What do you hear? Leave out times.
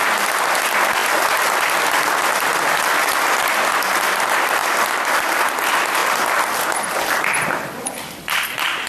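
Audience applauding.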